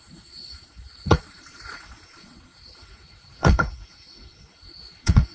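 Three short, sharp knocks, about a second in, three and a half seconds in (the loudest) and near the end, over a faint steady high chirr of night insects.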